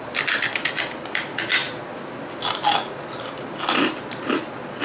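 Crunching of an airy puffed rice cracker being bitten into: a quick run of sharp crunches in the first two seconds, then slower, sparser crunches as it is chewed.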